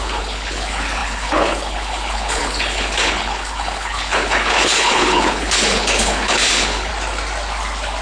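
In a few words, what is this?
grape press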